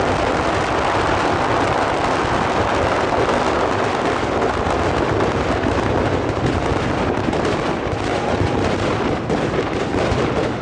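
Firecrackers packed inside a burning effigy going off in a loud, continuous, rapid crackling barrage. It thins out near the end.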